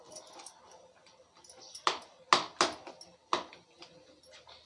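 Steel ladle clinking against a non-stick kadai while stirring a thick curry, four sharp taps in about a second and a half.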